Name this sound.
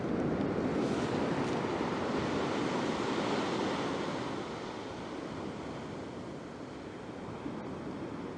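waves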